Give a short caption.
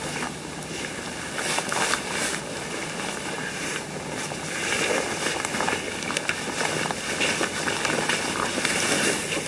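Tarp rustling and crinkling in uneven swells as it is pulled and pegged out, with a few faint clicks.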